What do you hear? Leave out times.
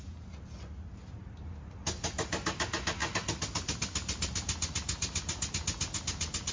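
Cat 279D compact track loader's diesel engine running steadily.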